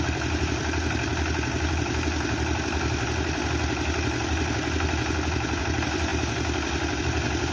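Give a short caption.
Small horizontal single-cylinder diesel engine running steadily under load while driving a rice threshing machine, with the thresher drum rattling.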